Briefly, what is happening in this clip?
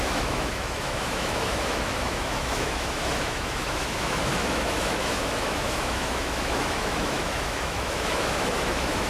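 Steady wind noise buffeting the microphone, with a low rumble, over the wash of sea water.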